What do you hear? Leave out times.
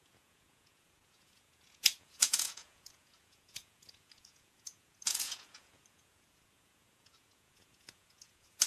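Plastic-model nippers snipping small plastic parts off a kit sprue.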